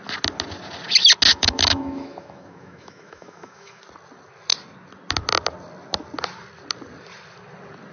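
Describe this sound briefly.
Handling noise from a smartphone fitted with a clip-on telephoto lens: irregular clicks, knocks and scrapes.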